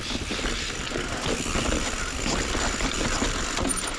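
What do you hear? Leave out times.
Mountain bike riding down a rough trail: tyres rumbling over dirt, with frequent knocks and rattles as the wheels strike roots and rocks.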